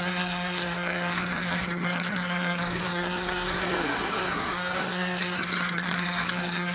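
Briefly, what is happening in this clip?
Hobby King Bixler RC plane's electric motor and pusher propeller running at a steady pitch, heard from the onboard camera.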